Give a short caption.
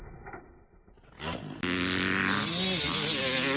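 Dirt bike engines revving up and down over several short clips, the pitch rising and falling as the bikes accelerate and jump.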